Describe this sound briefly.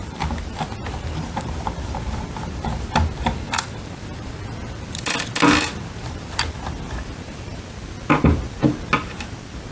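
Scattered clicks, taps and knocks of hand work on a rice cooker's plastic housing: a screwdriver loosening screws and the plastic inner-pot base being worked loose and lifted off.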